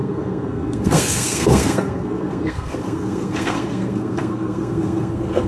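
Cardboard tissue box scraping across a tile floor for under a second, ending in a sharp knock, over a steady low hum.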